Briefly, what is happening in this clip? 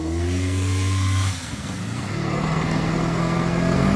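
Snowmobile engine revving up and easing off over and over.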